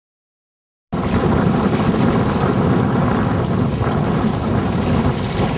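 Silence for about a second, then a steady rush of water running through a shallow creek riffle, with wind buffeting the microphone.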